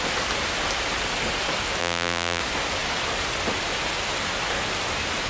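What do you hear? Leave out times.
Heavy rain falling steadily, with water running through a gutter.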